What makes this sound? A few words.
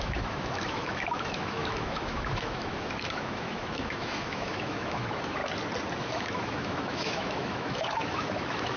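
ambience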